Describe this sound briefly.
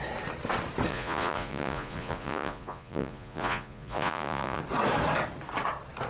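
Knocks, clunks and scraping as a man heaves at the front of a 2009 Polaris 550 snowmobile, trying to lift it off the floor by hand.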